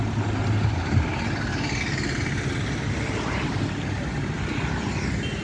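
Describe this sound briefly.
Road traffic on a busy multi-lane road: cars and vans driving by in a steady rush of tyre and engine noise.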